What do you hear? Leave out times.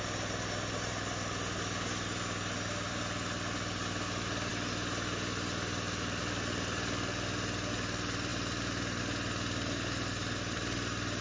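Small gas engine on a homemade bandsaw mill running steadily, with the band blade turning, as the mill head travels along its track.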